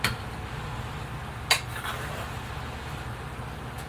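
Two sharp clinks of a serving utensil against a small ceramic bowl as food is spooned into it, the second louder, over a steady low hum.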